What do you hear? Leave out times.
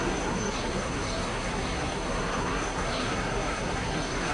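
Steady low engine rumble of traffic waiting at a level crossing, under a constant high-pitched whine.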